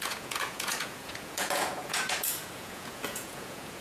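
Irregular small clicks and taps of a screwdriver working a screw in the plastic bottom case of a netbook, with knocks from handling the case, in small clusters; the loudest click comes a little under halfway through.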